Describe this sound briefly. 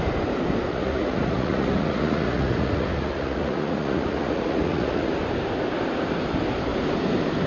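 Ocean surf breaking and washing over a rock shelf: a steady, loud rush of water.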